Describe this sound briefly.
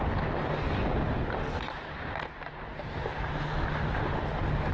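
Hockey skate blades scraping and carving the ice in strides, close up from a camera worn by the skater, with a few short sharp clicks.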